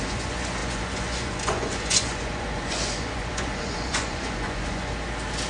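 Steady low electrical hum and hiss of the room recording, with a few soft, brief paper rustles about two, three and four seconds in: Bible pages being turned.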